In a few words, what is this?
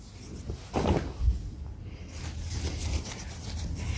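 leather hides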